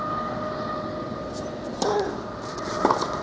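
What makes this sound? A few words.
tennis rally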